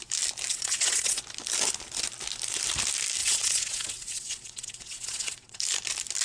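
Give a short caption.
Foil wrappers of Excalibur basketball card packs being torn open and crinkled by hand: a run of irregular crackling, tearing rustles that come and go.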